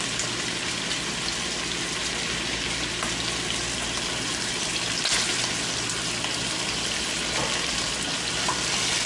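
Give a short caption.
Boneless chicken thighs searing in butter and olive oil in a skillet.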